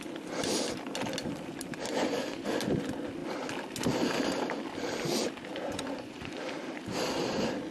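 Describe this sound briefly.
Mountain bike riding fast downhill on a rough dirt and gravel trail: tyres crunching over loose stones while the bike rattles and clicks over the bumps.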